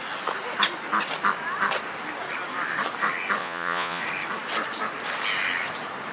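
Ducks quacking in short, repeated calls, with scattered sharp clicks.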